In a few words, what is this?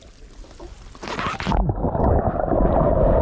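water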